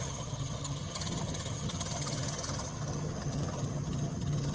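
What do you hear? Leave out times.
Homemade go-kart's Honda 160 cc single-cylinder four-stroke engine running. Its pitch rises and falls over and over as the kart is driven and slid around the field.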